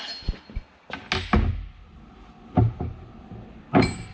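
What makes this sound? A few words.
metal parts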